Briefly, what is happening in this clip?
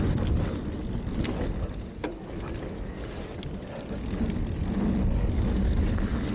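Mountain bike rolling fast downhill on a dirt trail strewn with dry leaves: a steady rough rumble of tyres on dirt and leaves, mixed with wind buffeting the camera microphone. It swells at times and has a few sharp clicks from the bike.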